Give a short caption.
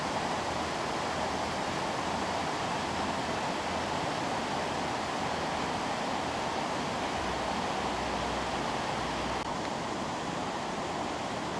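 Wide waterfall pouring over stepped rock ledges.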